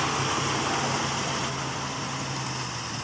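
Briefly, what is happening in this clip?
Caterpillar 966F wheel loader's six-cylinder diesel engine running under load, its pitch rising and falling as it revs to work the bucket.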